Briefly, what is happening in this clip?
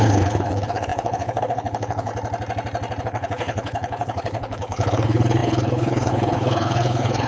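Suzuki LT160 Quad Runner ATV's single-cylinder four-stroke engine running, on its first ride after three years with a freshly adjusted carburettor.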